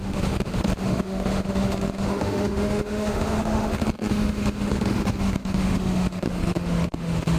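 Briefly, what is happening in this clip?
Sport motorcycle engine running at steady cruising revs under heavy wind buffeting on the helmet camera's microphone.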